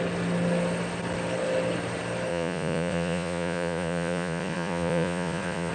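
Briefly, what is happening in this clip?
Steady low mechanical hum of a small motor, like a fan, over a faint even hiss.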